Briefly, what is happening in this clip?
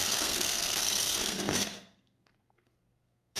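Cookwell 600 W bullet blender's motor grinding a jar of dried peels.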